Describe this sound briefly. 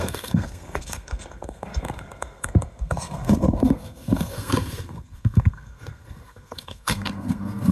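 Scattered clicks and knocks.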